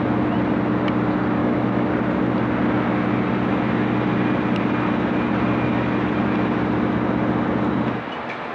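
A steady mechanical drone with a constant low hum under a wider rushing noise, cutting off abruptly about eight seconds in.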